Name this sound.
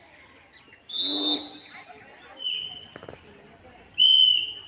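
whistle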